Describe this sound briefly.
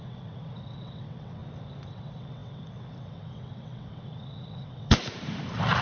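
A single muzzleloader rifle shot, fired at a doe.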